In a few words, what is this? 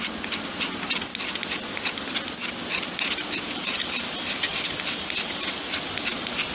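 knife scraping stone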